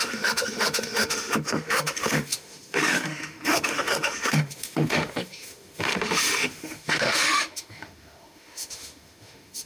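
Large tailoring scissors cutting through fabric along a chalk line: a run of snips in spurts that stops about three-quarters of the way through.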